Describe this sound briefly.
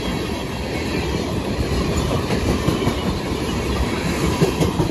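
CSX freight train's cars rolling past close by: steel wheels clattering over the rail joints over a steady rumble.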